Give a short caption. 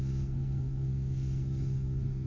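Outboard motor of a small inflatable boat running steadily at speed, a constant engine hum with no change in pitch, over a steady hiss of water and wind.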